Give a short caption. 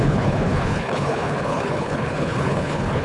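A car driving, heard from inside the cabin: engine and tyre-on-road noise throughout.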